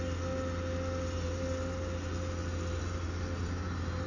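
Isuzu 6BG six-cylinder diesel engine of a new XCMG XE215C excavator running steadily as the machine swings and digs, a low drone with a steady high whine over it.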